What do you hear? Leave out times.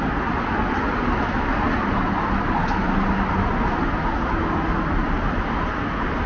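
Steady city street traffic noise.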